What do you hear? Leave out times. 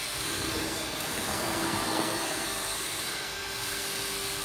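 Hydraulic lift of a GFJ-90KW high-speed disperser raising the mixing head.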